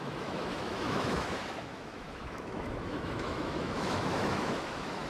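Ocean surf breaking and washing up the beach, swelling twice, with wind rumbling on the microphone.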